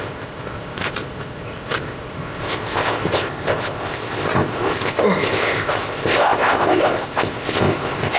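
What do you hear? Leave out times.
Rustling of clothing and handling of the rifle and gear as a shooter settles in behind the gun, with scattered clicks and knocks.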